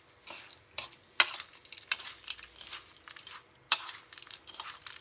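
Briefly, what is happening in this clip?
A steel spoon stirring a dry, crisp bhel puri mix of puffed rice and namkeen in a ceramic bowl: irregular scraping and rustling, with sharp clinks of the spoon against the bowl.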